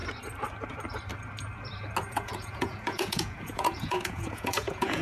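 A dog's teeth clicking and scraping on an aluminium beer can as it mouths the can in a camp chair's cup holder: irregular sharp clicks and taps starting about two seconds in.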